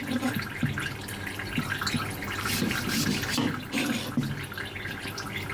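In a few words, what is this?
knife chopping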